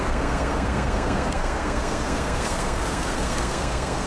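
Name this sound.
wind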